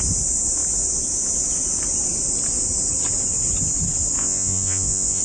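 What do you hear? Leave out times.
Dense insect chorus: a steady, high-pitched shrill drone that holds without a break.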